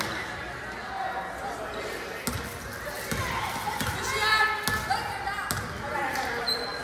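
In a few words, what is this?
basketball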